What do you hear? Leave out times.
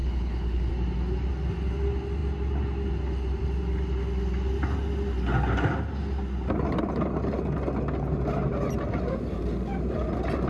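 Heavy diesel engine of an excavator or dump truck running steadily.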